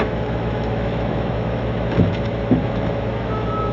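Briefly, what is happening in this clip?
Bobcat compact track loader's diesel engine running steadily as it brings a grapple load of logs to the pile.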